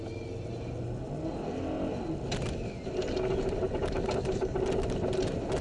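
Vehicle engine running as it drives over a rough, rutted dirt road, heard from inside the cab. Its pitch shifts about one and a half seconds in, then it runs louder and steadier under load, with many sharp rattles and knocks from the bumps in the second half.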